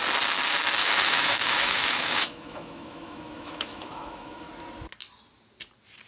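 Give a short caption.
Angle grinder cutting a steel concrete stake clamped in a vise.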